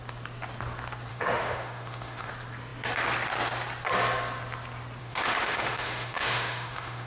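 A deck of oracle cards being shuffled by hand, in several short bursts of flapping, clicking card noise, over a steady low hum.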